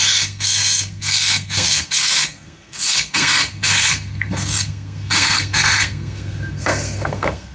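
Aerosol can of carburettor cleaner sprayed in many short hissing bursts, one or two a second, onto a car engine part. The spraying thins out near the end, with a single click about six and a half seconds in.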